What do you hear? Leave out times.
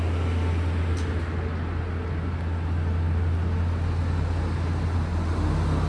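City street traffic: a steady low engine rumble with road noise.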